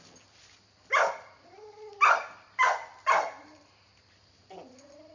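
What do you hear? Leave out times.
Dogs barking in four runs of three to six sharp barks, with high whining yelps rising and falling between the runs.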